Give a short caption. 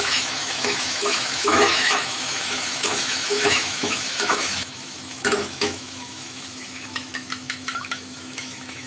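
Spatula stirring and scraping paneer cubes in sauce in a sizzling nonstick frying pan, with knocks of the spatula against the pan.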